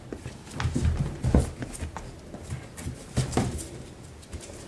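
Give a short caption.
Four-week-old puppies play-fighting.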